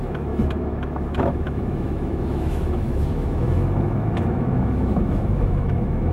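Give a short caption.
Inside a car: a steady engine hum with a few sharp clicks and knocks in the cabin.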